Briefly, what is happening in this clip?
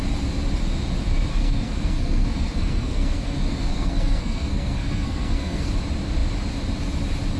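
Caltrain Stadler KISS electric multiple unit heard from inside a passenger car while under way: a steady low rumble of the running train.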